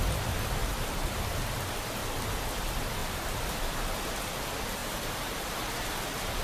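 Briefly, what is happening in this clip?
Steady rain falling as a dense, even hiss.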